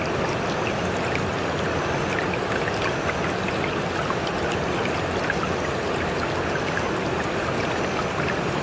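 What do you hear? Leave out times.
A steady, even rush of running water, with small scattered drip-like ticks through it.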